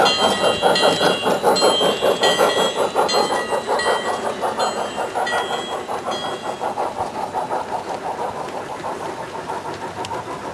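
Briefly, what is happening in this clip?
G-scale model freight train rolling past on garden-railroad track.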